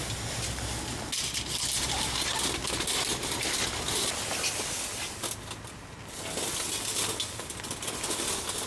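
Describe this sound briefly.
Thin folding metal windscreen being slid out of its cloth case and unfolded panel by panel: irregular rustling and scraping.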